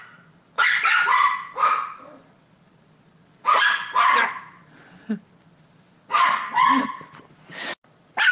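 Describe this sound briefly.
Yorkshire terriers barking.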